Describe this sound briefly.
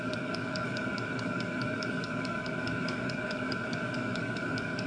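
XVentures portable diesel heater running on its first startup.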